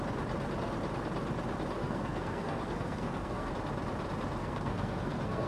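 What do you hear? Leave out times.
Daewoo BH115 bus engine idling steadily, heard at its exhaust tailpipe.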